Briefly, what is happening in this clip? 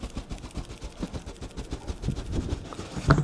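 Cardboard shipping boxes handled on a carpeted floor: a plastic-wrapped outer box is tipped upside down and an inner box slid out, with irregular scraping and crackling of cardboard and plastic wrap.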